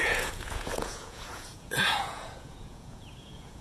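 Handling noise of a handheld camera microphone as it is carried and lowered: a rustle, a sharp click about a second in, a short brush near two seconds, then faint outdoor quiet.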